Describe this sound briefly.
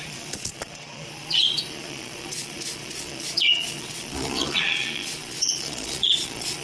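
Budgerigars chirping.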